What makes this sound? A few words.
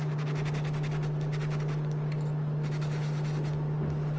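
paintbrush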